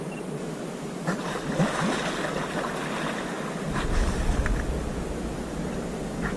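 Sea water splashing and sloshing around a kayak riding on a light swell, with wind rumbling on the microphone from about three and a half seconds in.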